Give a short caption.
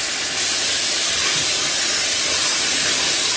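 Bathroom sink tap running in a steady stream of water.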